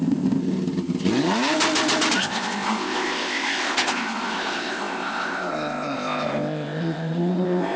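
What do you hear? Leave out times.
Toyota Land Cruiser GXR engine revving hard through a burnout and donuts, its pitch swinging up and down again and again, over the screech of the spinning tyres.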